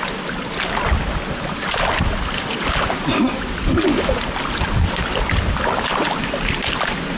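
River water sloshing around wading legs, with scattered small splashes as a nylon gill net is paid out into the shallow river.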